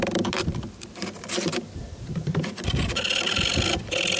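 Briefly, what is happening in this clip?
A hammer taps rapidly at a scored corner of cement backer board, breaking away the waste.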